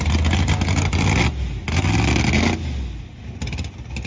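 Fox-body Ford Mustang drag car's engine running loud and close, with a choppy, pulsing low note. It cuts out briefly about one and a half seconds in, comes back, then drops to a quieter level near the three-second mark.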